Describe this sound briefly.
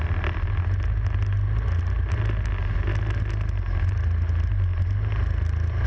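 Prokart's engine running hard at racing speed, heard from a camera mounted on the kart, with the revs dropping and climbing again a couple of times as it goes through corners.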